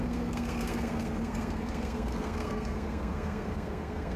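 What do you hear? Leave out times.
Optare Solo midibus heard from inside the cabin: a steady engine drone and road noise while under way.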